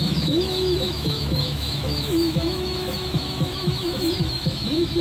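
A large flock of ducklings peeping all at once: a dense, unbroken chorus of many short, high, falling peeps.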